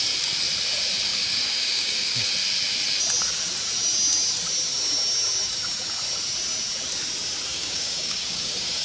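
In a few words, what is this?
insects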